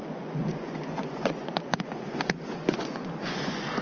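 A series of sharp, irregular plastic clicks and rattles from a clear compartmented fly box being handled, over the steady rush of a river.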